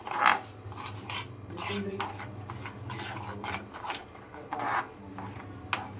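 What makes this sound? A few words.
spoon and pan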